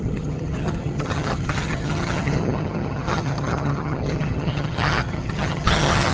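Wind buffeting the microphone as a loud, steady rumble, with brief hissing surges about five and six seconds in.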